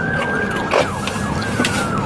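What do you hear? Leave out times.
Emergency vehicle sirens heard from inside a car.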